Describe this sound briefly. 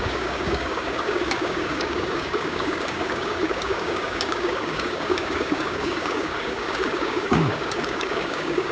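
Steady rushing noise like a stream running, with a few faint clicks.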